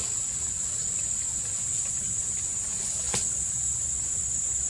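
Steady high-pitched chorus of forest insects, a continuous shrill drone, over a low rumble. A single sharp click a little over three seconds in.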